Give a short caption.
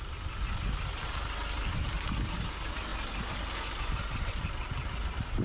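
Pickup truck driving on a rough farm track: engine and road noise with irregular low bumps and knocks.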